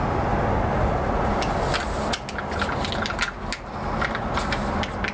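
A plastic sticker sheet being handled and a sticker peeled off it: from about two seconds in, a run of small crinkles and clicks over a steady low background hum.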